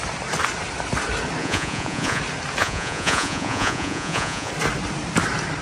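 A hiker's footsteps on a dirt forest trail, walking briskly at about two steps a second.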